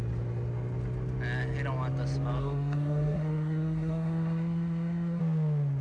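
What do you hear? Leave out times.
Turbocharged car engine heard from inside the cabin, pulling through the gears.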